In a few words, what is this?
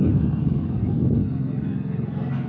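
hum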